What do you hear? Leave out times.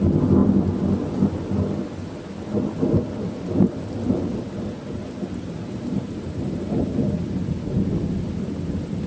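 Thunder: a loud peal that breaks suddenly.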